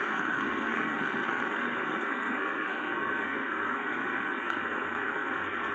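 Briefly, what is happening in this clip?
Steady, even hiss of storm rain and wind, with no distinct gusts or impacts.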